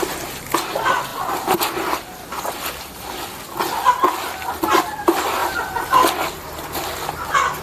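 Chickens clucking in short scattered calls, over the wet squelching and scraping of a hand mixing feed mash of bran, pellets, rice and water in a bucket.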